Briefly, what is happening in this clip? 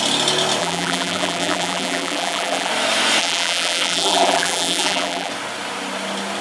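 Honda Civic four-cylinder engine cold-starting through a newly installed aftermarket exhaust with a 4-inch rolled tip.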